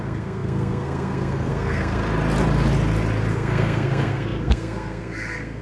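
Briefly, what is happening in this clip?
A motor vehicle passes by.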